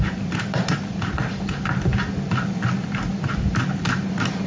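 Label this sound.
screwdriver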